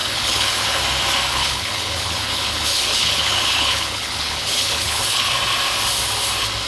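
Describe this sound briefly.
A bench grinder converted into a 2x42 belt grinder runs steadily while a flat metal bar is pressed against the moving abrasive belt in repeated passes.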